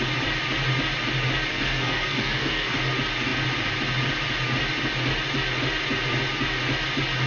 Rotating tank turret planetary electric motor
KitchenAid blender motor sound pitched down to resemble a bigger motor used for rotating bigger things. Cut to suit looping in a game.
electric, motor, tank, turret